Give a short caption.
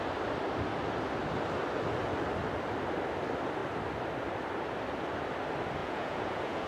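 Steady wash of surf on a rocky shore, an even, continuous rush with no single wave standing out, mixed with some wind.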